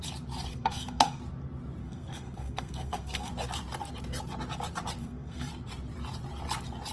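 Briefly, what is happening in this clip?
A utensil scraping and stirring a thick paste of flour and apple cider vinegar for a sourdough starter in a plastic bowl, in quick repeated strokes.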